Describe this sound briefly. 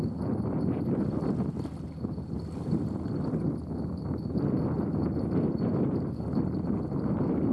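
Wind buffeting the microphone: a loud, steady rumble that flutters constantly, with a faint steady high whine above it.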